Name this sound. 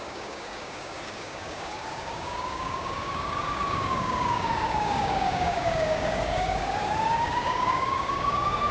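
wind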